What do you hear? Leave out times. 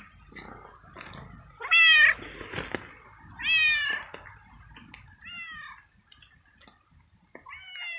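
Tabby stray cat meowing again and again.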